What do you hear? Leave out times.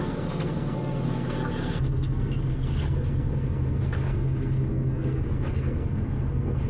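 Steady low drone of a commercial fishing boat's engine and machinery heard from inside the vessel, with scattered light clicks and knocks.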